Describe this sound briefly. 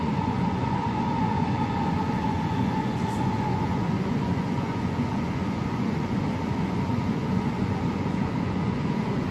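Inside a 2006 AnsaldoBreda P2550 light rail car under way: a steady rumble of wheels on rails, with a thin electric whine from its traction motors.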